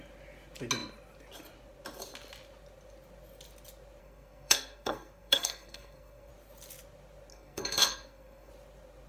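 Metal spoon clinking and scraping against a bowl and plates while eating: a series of sharp clinks, loudest about four and a half to five and a half seconds in, and a longer scrape about seven and a half seconds in.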